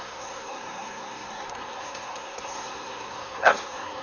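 One short, sharp dog bark near the end, over a faint steady outdoor background.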